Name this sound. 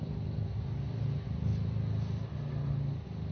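cat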